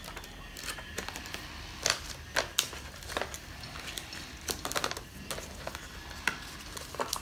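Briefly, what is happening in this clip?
Plastic packaging crinkling and rustling in the hands as a diary in a clear plastic sleeve is handled beside a plastic pouch.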